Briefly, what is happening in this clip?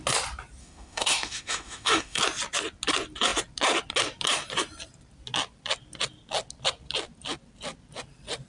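Thick coconut-milk batter pouring and splashing through a wire mesh strainer into a plastic bowl.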